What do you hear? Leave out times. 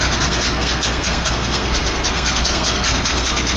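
Flat paintbrush scrubbing acrylic paint onto a textured canvas: a faint, dry scratching in quick back-and-forth strokes.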